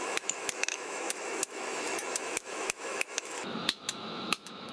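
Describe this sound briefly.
Hammer forging of leaf spring steel.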